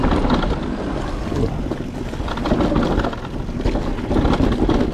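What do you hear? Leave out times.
Wind buffeting the microphone, with the rumble and rattle of a Niner WFO e9 mountain bike rolling fast down a rocky dirt trail.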